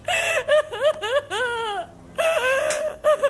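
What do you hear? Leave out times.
A woman wailing and sobbing: a string of long, high crying wails that rise and fall, broken by short catches of breath.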